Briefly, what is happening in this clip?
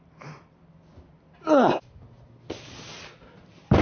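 Heavy breathing and gasps of a lifter right after a set of barbell preacher curls.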